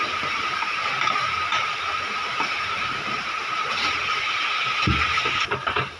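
Induction cooktop running with a steady fan hum and a thin whine, under light scrapes and taps of a spatula scraping a crushed coconut mix out of a steel bowl into a non-stick pan. There is a dull knock about five seconds in, and the hum drops away near the end.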